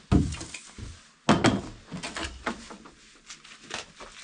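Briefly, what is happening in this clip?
Plaster being broken off an old lath wall by hand: irregular cracks and knocks, with chunks of plaster and lath clattering as they drop and are sorted into plastic tubs.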